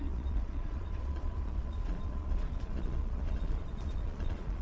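Iveco Urbanway 12 city bus running, heard from inside: a steady, heavy low rumble of engine and road, with a thin steady whine above it and a few light rattles.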